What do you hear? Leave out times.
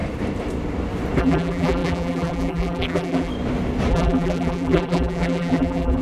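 Interior running sound of a Sotetsu 9000 series electric train with Hitachi IGBT-VVVF inverters.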